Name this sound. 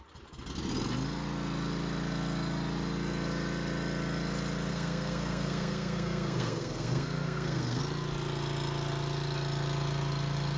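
engine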